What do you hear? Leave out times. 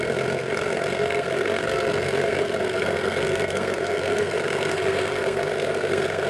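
Small homemade pulse motor running: its magnet rotor spins between two electromagnetic drive coils at about 2,900 rpm. It makes a continuous mechanical hum with several steady tones, growing slightly louder over the stretch.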